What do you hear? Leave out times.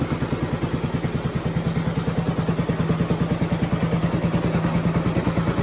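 Briggs and Stratton 5 hp single-cylinder horizontal-shaft engine running steadily, belt-driving a Craftsman riding mower on a test drive.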